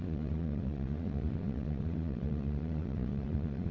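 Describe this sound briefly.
Airliner cabin noise during the climb after takeoff: a steady low rumble of jet engines and rushing air, heard from a window seat near the wing.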